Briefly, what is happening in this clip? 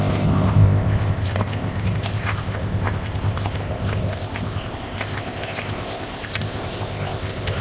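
Motorboat engine running steadily.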